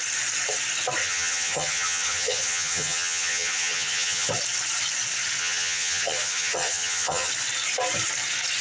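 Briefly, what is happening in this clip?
Diced chicken breast sizzling steadily in oil in a square nonstick skillet, while a wooden spoon stirs it, scraping and knocking against the pan many times.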